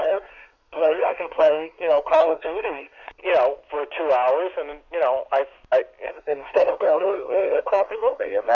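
A person talking continuously with short pauses. The voice sounds thin and narrow, as if carried over a phone or call line.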